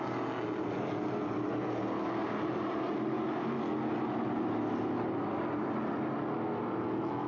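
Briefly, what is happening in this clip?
Several winged sprint car engines running as the cars circle the oval, overlapping engine notes rising and falling in pitch.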